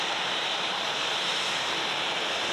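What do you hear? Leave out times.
Boeing 737-800's CFM56-7B turbofan jet engines running as the airliner taxis, a steady loud jet rush.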